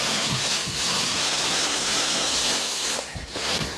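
Carpet being pulled up off a floor: a steady rustling, scraping noise that breaks up near the end.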